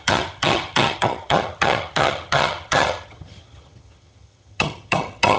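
Claw hammer driving finishing nails through a wooden router jig into the edge of a door: quick, evenly spaced taps, about three a second. A pause of nearly two seconds comes past the middle, then the taps start again.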